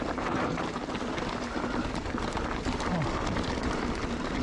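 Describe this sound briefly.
A Giant Trance 3 full-suspension mountain bike riding a dirt forest trail, heard from a camera mounted on the rider: a continuous rush of tyre and wind noise, with many small clicks and rattles from the bike over the rough ground.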